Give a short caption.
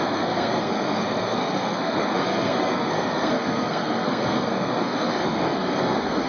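Heavy ocean surf making a steady, even rush of noise, with no single wave crash standing out.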